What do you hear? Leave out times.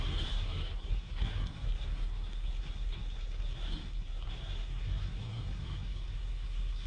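Touring motorcycle's engine running at road speed, recorded from a camera on the bike, with wind buffeting the microphone throughout.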